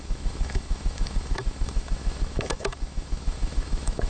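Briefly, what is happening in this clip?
Handling noise from a handheld camera being moved about: a handful of sharp clicks and knocks over a steady low, fast throb.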